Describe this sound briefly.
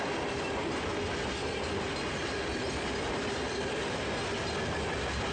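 A mixed freight train's cars (hoppers, tank cars and boxcars) rolling steadily past at close range: a continuous rumble of steel wheels on rail, with faint steady squealing tones running through it.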